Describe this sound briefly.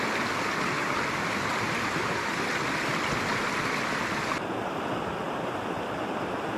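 Shallow mountain trout stream running steadily over stones.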